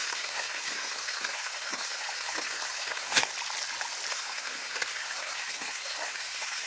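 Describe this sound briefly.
Small pond fountain throwing jets of water that splash steadily onto the pond surface, an even splashing hiss.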